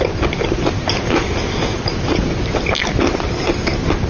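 Close-up mouth sounds of eating: wet chewing with scattered sharp clicks and crackles. About three seconds in comes a louder, crunchier bite into the breaded fried chicken burger.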